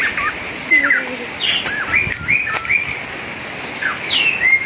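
Small birds chirping: a busy string of short whistled notes, several of them sliding down in pitch, overlapping as if from more than one bird.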